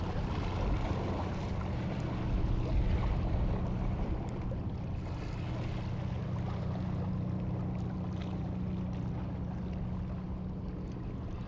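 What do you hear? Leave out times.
Steady low engine hum over sea water washing against rocks.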